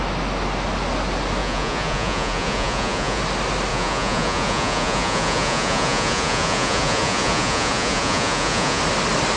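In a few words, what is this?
river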